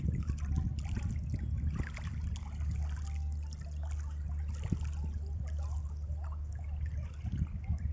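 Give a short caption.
Small waves lapping and trickling at the edge of a shallow lakeshore in irregular little splashes, over a steady low rumble.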